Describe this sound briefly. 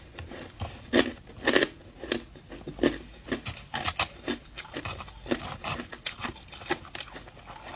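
Crushed ice crunching and cracking as it is chewed, close-miked, in rapid irregular clusters. A metal spoon scrapes and digs through the crushed ice in a plastic tub.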